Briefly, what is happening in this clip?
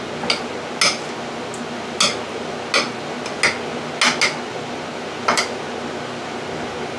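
A spoon clicking against a ceramic bowl about twenty times, at an uneven pace, as rotini pasta and pieces of cheese are stirred together.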